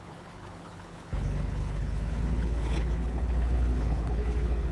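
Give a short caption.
Heavy diesel engines of earthmoving machinery running steadily.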